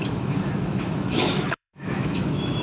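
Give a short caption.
Close-up eating sounds of rice and curry eaten by hand: fingers mixing rice and tapping on a steel plate, and chewing, heard as scattered small clicks. Crows caw in the background in short runs of three or four calls.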